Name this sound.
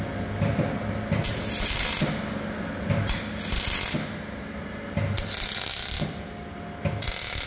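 workshop tool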